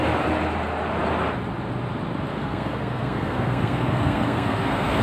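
Busy highway traffic close by: cars and motorcycles passing in a steady stream. A low engine hum fades about one and a half seconds in, and the traffic noise builds again near the end.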